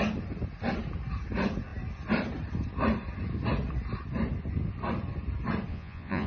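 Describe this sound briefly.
GWR Castle class 4-6-0 steam locomotive 5043 Earl of Mount Edgcumbe working hard as it hauls its coaches.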